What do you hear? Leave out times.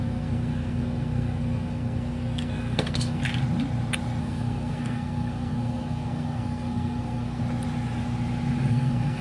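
Steady low hum with a few steady tones.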